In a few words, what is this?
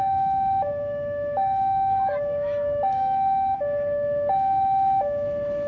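siren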